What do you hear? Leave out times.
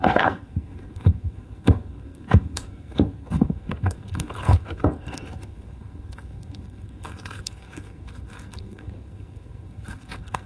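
Hands squishing, kneading and stretching orange slime, making scattered sticky clicks and crackles with short pauses.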